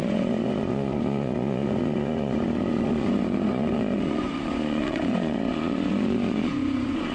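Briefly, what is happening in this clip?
Yamaha WR450 dirt bike's single-cylinder four-stroke engine running under load as it climbs a trail.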